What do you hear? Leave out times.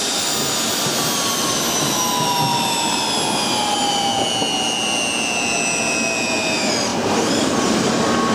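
TONE feedback torque wrench tightening a large nut to its 11,400 inch-pound final torque.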